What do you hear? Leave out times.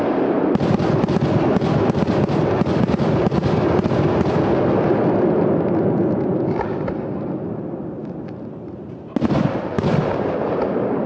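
Aerial fireworks shells bursting in dense, overlapping bangs and crackle.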